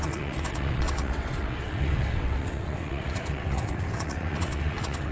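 Video slot machine spinning: a run of quick clicks as the reels spin and stop, twice, about four seconds apart, over a steady low rumble of casino background noise.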